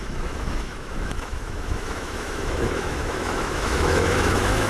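Wind buffeting the microphone of a moving off-road motorcycle, with a low engine rumble underneath. A rushing splash of water grows louder from about three seconds in.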